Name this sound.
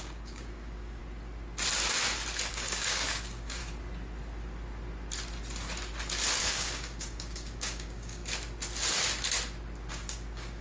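packing paper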